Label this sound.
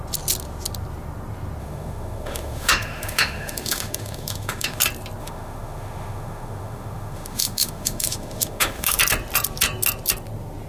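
handcuffs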